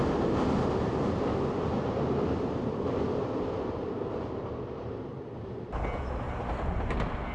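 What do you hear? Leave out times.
Kiya diesel inspection railcars crossing a steel girder bridge.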